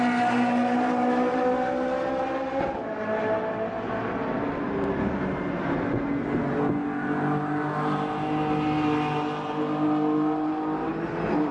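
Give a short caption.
Race-prepared track cars' engines running hard as they go through a corner, the engine notes rising and stepping in pitch with gear changes.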